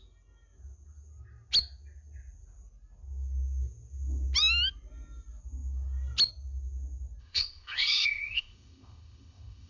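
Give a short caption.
Caged cucak rawis, a streaked bulbul, calling in sharp, short chirps that each sweep quickly down in pitch, spaced irregularly with some in quick pairs.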